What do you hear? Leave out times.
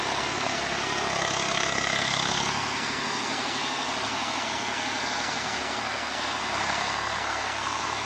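Diesel engine of an Eicher 368 tractor running as it works through a wet, muddy field.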